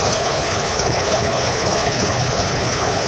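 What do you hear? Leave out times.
Diesel freight locomotive's engine running steadily, a constant noise with a low hum underneath.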